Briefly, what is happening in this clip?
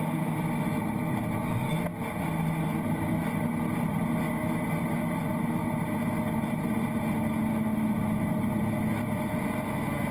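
Citroën Saxo VTS rally car's 1.6-litre 16-valve four-cylinder engine, heard from inside the cabin at stage pace.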